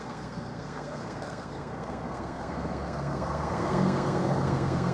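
A motor vehicle's engine running steadily, growing louder from about three seconds in, with people's voices in the background.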